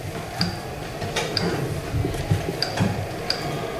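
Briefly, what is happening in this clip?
Wooden chess pieces clacking down on a wooden board in quick, irregular succession as moves and captures are made in a blitz game.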